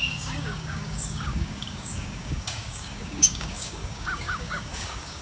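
Scattered short bird calls, with three quick calls in a row about four and a half seconds in, over a low rumble.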